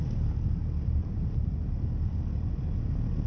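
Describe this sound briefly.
ATV engine running steadily while being ridden: a continuous low rumble with no marked rise or fall in revs.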